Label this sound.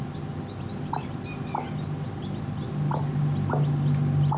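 chicken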